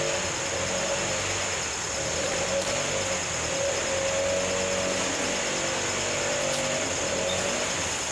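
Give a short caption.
Steady high-pitched insect chorus, like crickets, running throughout.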